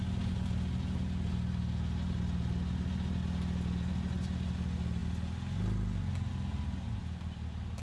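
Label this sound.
car engine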